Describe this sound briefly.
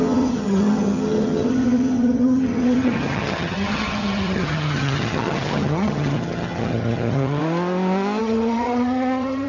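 Ford Escort Mk II rally car's engine revving hard.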